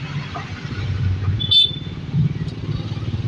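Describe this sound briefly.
Motorcycles and small vehicles passing close on a rain-wet street, with a steady low engine rumble and the hiss of tyres on wet road.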